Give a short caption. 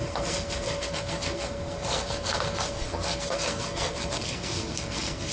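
Toothbrush bristles scrubbing a wet Macintosh IIx motherboard in soapy water, in quick repeated back-and-forth strokes, to scrub off oil leaked from its capacitors.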